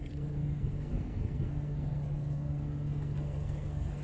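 Flatbed tow truck's engine idling, a steady low hum.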